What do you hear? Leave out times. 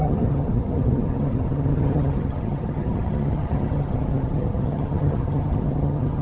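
Car cabin noise while driving in traffic: a steady low road and engine rumble.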